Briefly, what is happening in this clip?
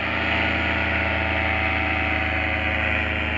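Paramotor engine and propeller droning steadily overhead, its pitch shifting slowly with the throttle.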